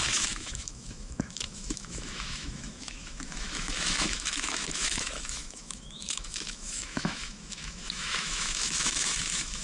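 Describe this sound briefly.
Dry leaf litter and grass rustling and crackling in irregular bouts, with scattered small clicks and scrapes, as gloved hands and a knife dig mushrooms out of the forest floor.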